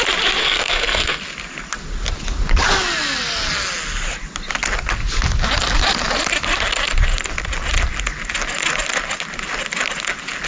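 Abu Garcia Black Max baitcasting reel in use. About two and a half seconds in there is a sharp swish of a cast, and the spool whirs with a falling pitch as line pays out. After that come scattered small clicks and ticks from the reel and line during the retrieve.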